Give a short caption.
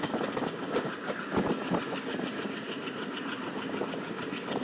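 Passenger express train on the move: a steady running rumble with frequent, irregular clicks and knocks.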